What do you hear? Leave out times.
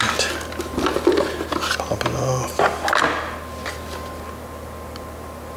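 Plastic clicks and knocks as the instrument cover comes off a motorcycle dash.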